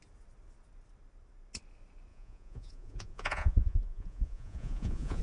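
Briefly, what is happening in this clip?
A few sharp clicks inside a truck cab.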